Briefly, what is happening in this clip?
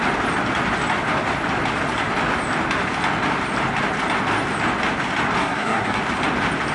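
Batter sizzling in the oiled moulds of a cast-iron paniyaram pan over a wood fire, a steady dense crackle of many small irregular pops.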